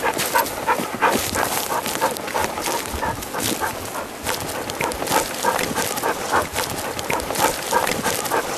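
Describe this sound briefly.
A dog panting fast and steadily, in quick rhythmic breaths that never let up.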